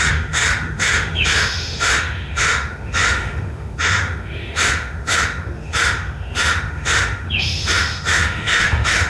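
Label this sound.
bird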